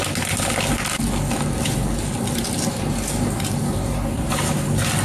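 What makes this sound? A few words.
plastic bag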